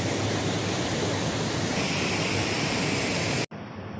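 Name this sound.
waterfall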